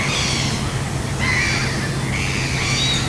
Léry, France - Seagulls
Seagulls are discussing on the pond, early morning.